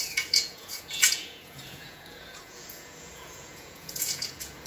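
Hands scooping dry, crumbled semolina flatbread (harcha) in a stainless steel pot: a few short crackly rustles in the first second and a half, then softer rustling of the crumbs about four seconds in.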